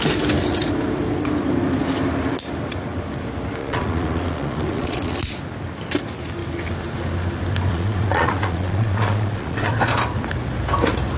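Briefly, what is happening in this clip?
Stuffed salmon sizzling in a wire grill basket over hot charcoal: a steady hiss broken by scattered sharp pops and crackles.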